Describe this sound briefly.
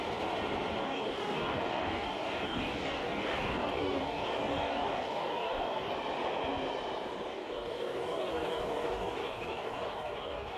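GWR Castle Class 4-6-0 steam locomotive 5043 working a train under steam, its exhaust growing louder as it approaches.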